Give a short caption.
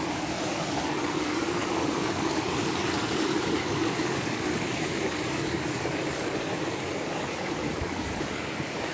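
Shallow mountain stream running over rocks in small cascades: a steady rushing and gurgling of water.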